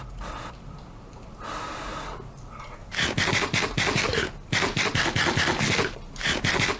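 A man panting and gasping in quick, loud breaths, starting about three seconds in after a quieter stretch, just after tasting the sauce from a spoon.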